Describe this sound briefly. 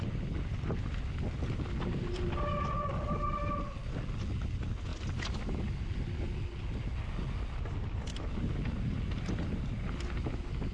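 Wind buffeting the camera microphone on a mountain bike riding down a trail, with the rumble of tyres on dirt and constant clicks and rattles from the bike over rough ground.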